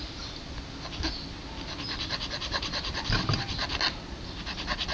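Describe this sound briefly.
Small hand file rubbing back and forth on the edge of a plastic model-kit part, sanding it down: a faint, quick, even rasping.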